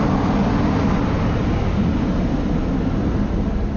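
Open-sided tourist trolley bus driving, its engine and road noise heard from on board as a steady rumble.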